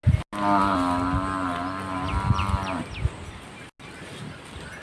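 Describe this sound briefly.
Cattle mooing: two long, steady calls.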